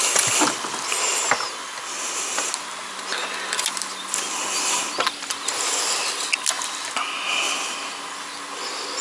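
Sharp clicks and knocks from handling a baitcasting rod and reel, the loudest two about three and a half and six and a half seconds in, over a faint background of insects. A faint low hum comes in about halfway.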